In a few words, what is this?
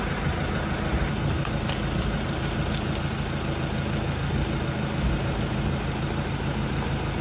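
cow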